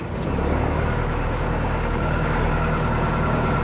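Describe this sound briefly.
A small motorboat's engine idling steadily.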